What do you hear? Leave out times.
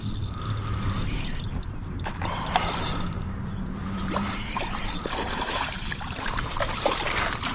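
Shimano Nasci 1000 spinning reel being cranked, its gears whirring as a hooked striped bass is reeled in.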